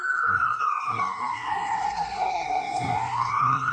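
Ambulance siren wailing in a slow glide: it falls steadily for about three seconds, then starts rising again near the end.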